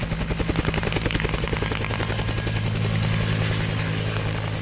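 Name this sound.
helicopter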